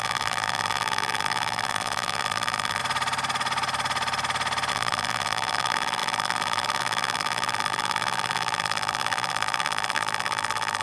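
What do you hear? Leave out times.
Small toy oscillating steam engine getting up speed.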